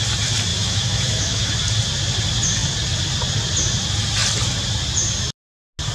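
Forest ambience: a steady high drone with a short high chirp repeating about once a second, over a low steady hum. The sound drops out for half a second near the end.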